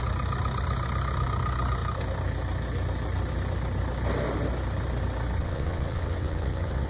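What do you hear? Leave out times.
Vintage Ferguson tractor engines running steadily at low revs.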